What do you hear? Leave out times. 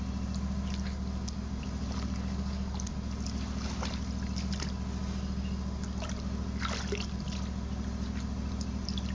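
Drain jetter engine running steadily with a low drone, while water splashes and trickles as a hand works in a flooded drain channel.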